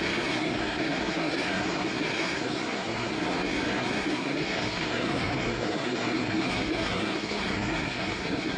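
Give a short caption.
Freight train approaching and passing.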